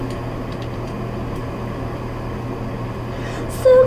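Steady low hum and hiss of room background noise, with a few faint soft clicks.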